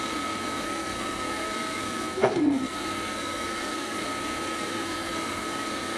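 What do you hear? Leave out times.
Small DC motor of a homemade toy borewell drilling rig whining steadily as it turns the threaded-rod drill down into wet mud.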